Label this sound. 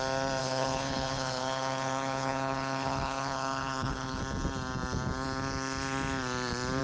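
generator engine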